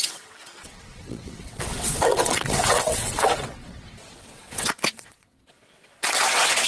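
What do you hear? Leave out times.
Car tyre rolling over and crushing things on asphalt.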